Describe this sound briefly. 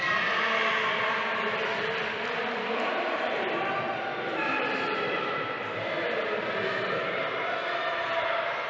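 Indoor wheelchair basketball game sound.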